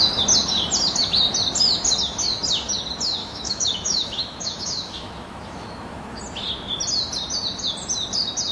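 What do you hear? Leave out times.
A bird singing.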